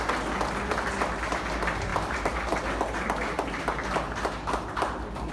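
A roomful of people applauding: many hands clapping together, with some single sharper claps standing out.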